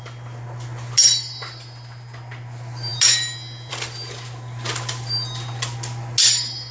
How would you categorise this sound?
Sound effects > Objects / House appliances